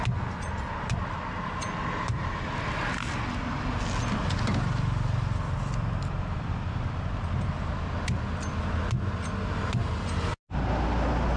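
Road traffic running past throughout, with scattered sharp knocks from a large knife chopping into the husk of palmyra palm fruit. After a short break near the end, a heavier vehicle passes, louder and lower.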